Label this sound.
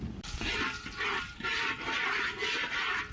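water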